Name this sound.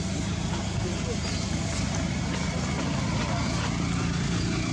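engine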